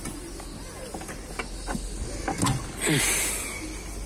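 An EGR valve being worked loose by hand and lifted out of an engine bay: a few light clicks, a sharp metallic knock about two and a half seconds in, then a short scrape that fades.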